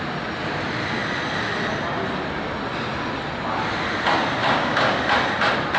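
Steady machinery noise at a tunnel-boring construction site. About four seconds in, a run of about seven sharp hammer blows comes at roughly three a second.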